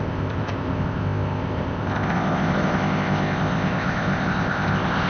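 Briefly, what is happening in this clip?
Steady engine and traffic noise of a city street, its character changing abruptly several times.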